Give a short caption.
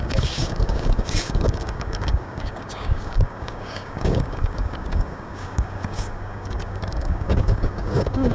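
Scattered soft taps and clicks at an irregular pace, with a few brief rustles.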